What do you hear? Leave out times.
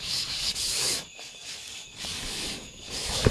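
Night insects calling steadily with a thin, high drone.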